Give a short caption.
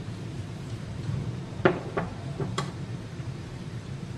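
Small stainless steel ramekins being handled and set down on the countertop: scattered metallic clinks and knocks, a few with a short ring.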